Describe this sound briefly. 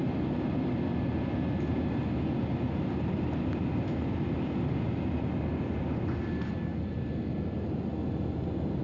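Steady jet engine and airflow noise inside the cabin of a Wizz Air Airbus A320-family airliner during its climb after takeoff: a dense, unchanging low rumble with a faint thin whine above it that comes and goes.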